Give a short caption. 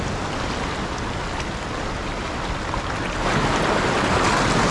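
Small waves washing and splashing against shoreline rocks, with wind on the microphone.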